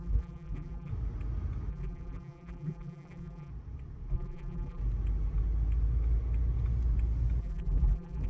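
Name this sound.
car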